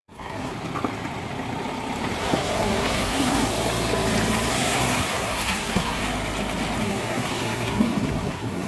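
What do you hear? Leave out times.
Land Rover Defender engine running as the vehicle fords a river, its note rising and falling under the rush and splash of water around the wheels.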